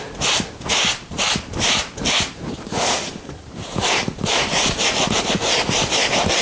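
Two damp sponges, one of them abrasive, scrubbing back and forth over freshly grouted brick veneer in a rhythmic rasping rub. The strokes come about two a second, pause briefly near the middle, then come quicker. This is a first pass to strip heavy grout residue off the brick faces as the grout hardens.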